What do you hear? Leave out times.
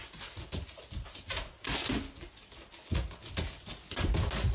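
Boxing gloves striking a hanging Rosomakha heavy bag in quick combinations of two to four punches, with short pauses between bursts.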